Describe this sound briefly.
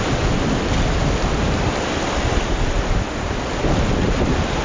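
Whitewater rapids rushing steadily around a kayak.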